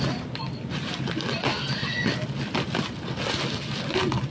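Plastic bubble wrap crinkling and crackling as it is handled and cut open with scissors, in scattered small clicks and rustles.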